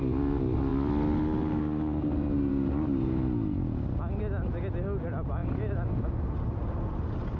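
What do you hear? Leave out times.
Dirt bike engine running while riding, its pitch rising and falling repeatedly with the throttle.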